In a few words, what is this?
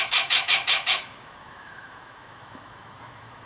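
cuckoo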